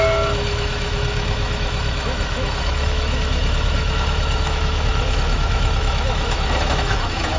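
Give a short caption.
Diesel engine of a Thaco truck running under load as it crawls over steep dirt ground, heavily overloaded with acacia logs; a steady low engine drone that swells in places.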